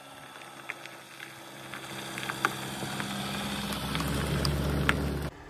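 Honda CR-V SUV driving past on a gravel road: a low engine hum and tyres crunching and ticking over loose stones, growing louder as it comes close, then cutting off suddenly about three-quarters of the way through.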